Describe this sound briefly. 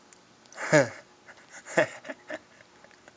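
Baby making short breathy vocal sounds with her mouth open as she works her tongue: three louder ones, each sliding down in pitch, with small mouth clicks and softer sounds between.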